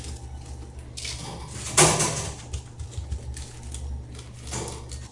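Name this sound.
dried shrimp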